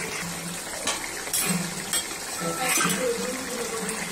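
A steel spoon clinks against steel cookware four or five times, in short separate taps and scrapes.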